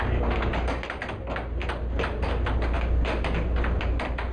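Air hockey puck clacking rapidly off the players' mallets and the table's rails in a fast rally, several sharp hits a second at uneven spacing. Under it runs the steady low hum of the air table's blower.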